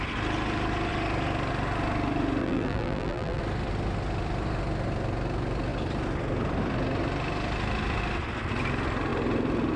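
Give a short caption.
Go-kart engine heard from the driver's seat, revving up and dropping back again and again as the kart accelerates and lifts for corners, with short dips where the throttle comes off.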